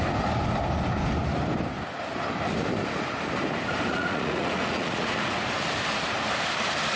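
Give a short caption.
Freight train's tank cars rolling past on steel wheels: a steady, loud noise of wheels on rail with occasional knocks from the wheels.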